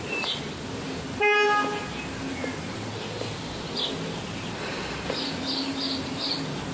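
A vehicle horn gives one short, steady-pitched toot about one and a half seconds in, over faint scattered bird chirps.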